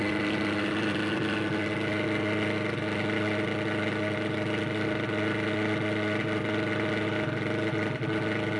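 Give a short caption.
Thermal fogging machine (pulse-jet mosquito fogger) running with a loud, steady engine drone.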